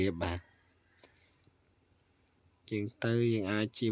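An insect chirping in a steady high-pitched pulse, about seven pulses a second. A man's voice talks over it at the start and again from about three seconds in.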